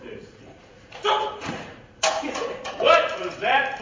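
Actors' raised voices on stage in a large hall: a quiet first second, then short loud spoken phrases from about a second in, louder still from about two seconds in.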